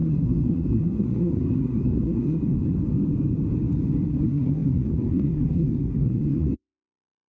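Steady low cabin noise of a Boeing 737 jet airliner in flight, the engines and rushing air heard from a window seat. It cuts off suddenly about six and a half seconds in.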